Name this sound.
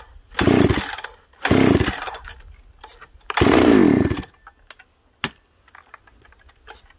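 chainsaw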